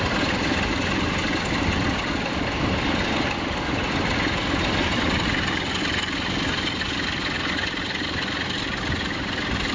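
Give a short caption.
Passenger train hauled by a 060-DA diesel-electric locomotive, heard from an open coach window while running along the track.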